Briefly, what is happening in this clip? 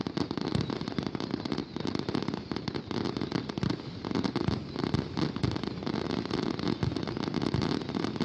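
Fireworks display: a continuous, dense barrage of bangs and crackling that goes on without a break.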